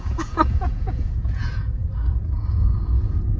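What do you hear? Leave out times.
Steady low rumble of a car's engine and road noise heard inside the cabin while driving, with a few brief faint vocal sounds from the driver.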